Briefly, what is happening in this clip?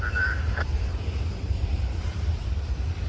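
Freight train's boxcars rolling past with a steady low rumble.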